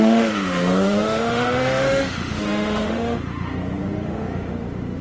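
BMW E36 coupe drifting on wet asphalt, its engine revving up and down several times as it slides past, loudest in the first second, over a steady hiss of tyres through water.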